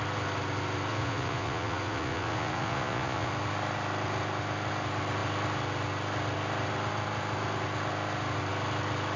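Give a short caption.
Four-cylinder motorcycle engine idling steadily while its carburetors are synchronized against a vacuum manometer.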